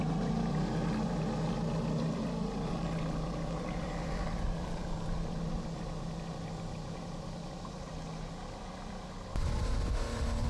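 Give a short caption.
Electric drive motor of a radio-controlled bait boat humming steadily as the boat runs out across the water, fading as it moves away.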